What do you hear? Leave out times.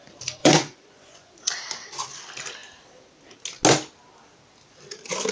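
Plastic bottle tossed in a bottle flip and hitting a tile floor.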